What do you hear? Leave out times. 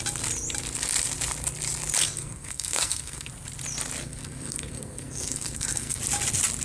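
Plastic bag and paper wrapping crinkling and tearing as they are pulled away from a tree's root ball, in irregular rustles broken by sharp crackles.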